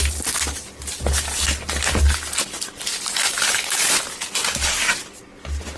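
Clear plastic shrink-wrap being torn and peeled off a cardboard box, crinkling and crackling. It stops about five seconds in, followed by a single click.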